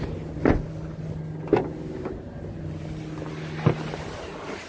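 Three dull knocks over a faint steady low hum: the first and loudest under a second in, the next about a second later, the last near four seconds. They are bumps from climbing out of the back seat of a 2018 Toyota 4Runner and handling its doors.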